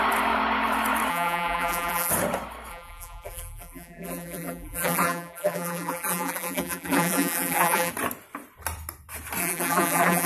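Handling of a gaming mouse and its braided cable: irregular rubbing, tapping and clicking of plastic, after a steady noise that fades out about two seconds in.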